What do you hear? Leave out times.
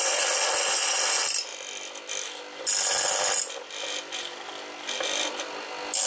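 Bench grinder motor running up to speed.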